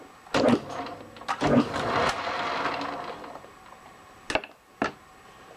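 Hand-tapping a 5/16 thread on a lathe: sharp metal clinks and knocks from the tap, tap wrench and chuck, about five in all, with a grating stretch of a second or so in the middle.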